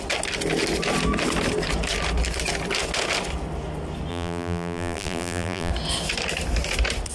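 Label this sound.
paper bag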